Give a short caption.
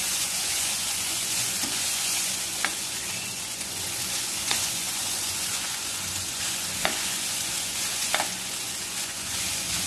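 Egg noodles sizzling in a hot wok as they are stirred and tossed with wooden chopsticks, a steady hiss, with the chopsticks clicking against the pan a few times.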